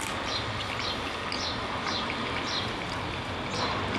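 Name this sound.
bird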